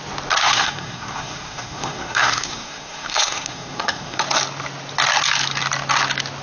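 A beagle biting and knocking a plastic drink bottle hung on a string, the thin plastic crackling and crunching in a string of irregular bursts.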